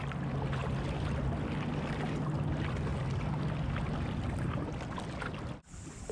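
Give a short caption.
Kayak moving on a slow river: water sloshing along the hull and small paddle splashes.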